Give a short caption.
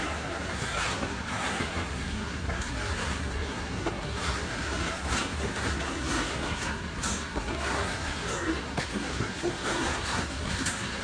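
Freight train cars rolling past on the track: a steady rumble of steel wheels on rail, broken by irregular clacks as the wheels cross rail joints.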